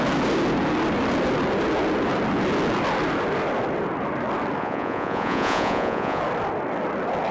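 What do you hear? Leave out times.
Eurofighter Typhoon's twin Eurojet EJ200 turbofans.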